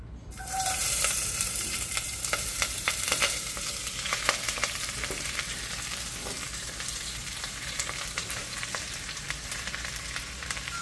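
Chopped onion and spinach hitting hot oil in a stainless steel pot and sizzling, with many small pops, starting about half a second in and running on steadily as more leaves are pushed in from a wooden cutting board.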